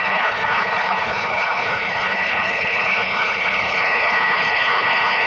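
HO scale model diesel locomotives running light, a steady whirring drone with high whining tones, growing slightly louder about three and a half seconds in as the engines come nearer.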